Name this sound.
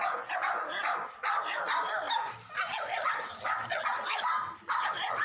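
dog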